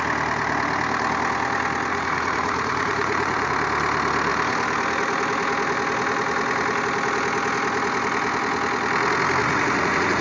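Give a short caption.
Ford 6600 tractor's three-cylinder diesel engine running steadily.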